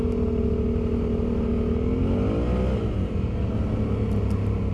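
ATV engine running at a steady speed, with a brief rise and fall in revs about two seconds in.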